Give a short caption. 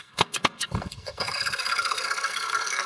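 Pneumatic brad nailer firing a quick run of sharp shots into pine trim.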